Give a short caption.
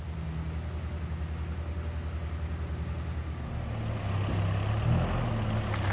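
Backhoe loader's diesel engine running steadily as it works.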